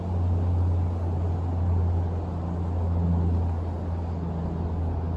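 Steady low outdoor rumble: a constant deep drone with a rushing hiss above it and no distinct events.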